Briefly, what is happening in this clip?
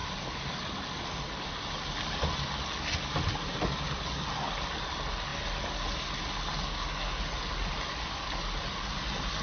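Large pot of water at a rolling boil with sticky rice balls cooking in it: a steady bubbling rumble.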